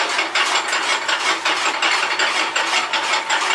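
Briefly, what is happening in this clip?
Electric-motor-driven chaff cutter (fodder and straw cutting machine) running.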